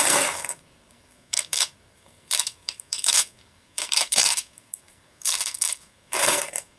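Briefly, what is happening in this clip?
Small metal charms clinking and jingling against each other and a mirrored tray as they are picked through and moved by hand: irregular clusters of short clinks, with a couple of longer rattles.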